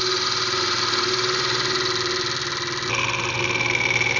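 Thin parting tool cutting through a spinning wooden spindle on a wood lathe, a steady high-pitched hiss. About three seconds in a high whistling tone joins as the last of the wood is cut, then the cut stops abruptly as the piece parts off.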